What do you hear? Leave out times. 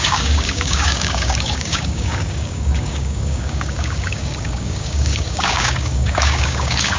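Wind buffeting the microphone as a steady, gusting rumble. Over it come scattered rustles and squelches of hands and feet moving through wet grass and mud.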